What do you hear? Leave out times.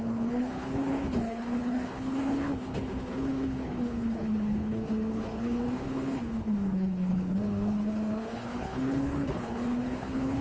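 BMW E30 M3's four-cylinder S14 engine at high revs, heard from inside the rally car's cabin, its pitch rising and falling again and again as the throttle is lifted and reapplied through the turns.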